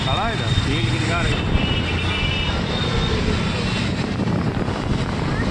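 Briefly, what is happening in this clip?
Steady rumble of a two-wheeler ride through city traffic, with road and engine noise and wind on the microphone, and a few brief high tones.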